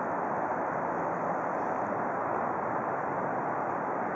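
Steady outdoor background noise, an even rush with no distinct events.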